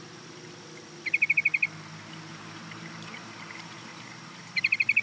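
Yellow-vented bulbul calling: two quick bursts of about eight rapid, evenly repeated notes, one about a second in and another near the end. A low steady hum runs underneath.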